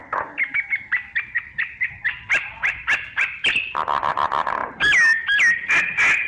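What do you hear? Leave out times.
Myna singing: quick phrases of rapid clicking chatter mixed with whistled notes and harsh, grating calls, with brief pauses between phrases.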